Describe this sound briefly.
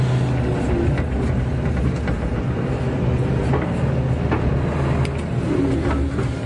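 Kato HD512E crawler excavator's diesel engine running steadily under load, heard from inside the cab while the bucket works wet mud, with a few short knocks along the way.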